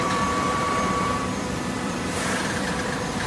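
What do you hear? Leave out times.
TCM fully automatic horizontal hydraulic baler running.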